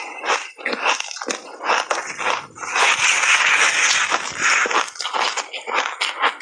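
Close-miked crunching of a refrozen ice block being bitten and chewed: sharp separate cracks at first, a dense run of grinding crunches from about three to five seconds in, then single crunches again.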